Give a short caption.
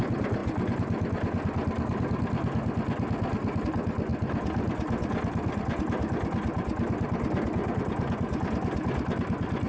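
Wheel Horse Raider 10 garden tractor engine running steadily as the tractor is driven across grass, with a fast, even firing beat.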